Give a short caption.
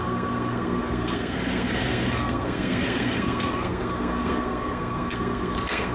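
Industrial sewing machine: a steady motor hum.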